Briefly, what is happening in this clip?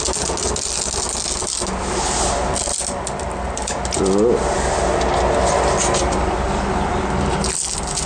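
Blue painter's tape being peeled off a freshly painted wooden sign: a few stretches of ripping, with clicks and rustling between them, the tape lifting some of the wood surface as it comes away.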